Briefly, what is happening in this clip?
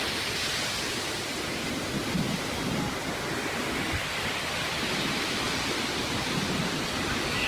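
Ocean surf breaking and washing up a sandy beach: a steady rush of white water that swells and eases several times.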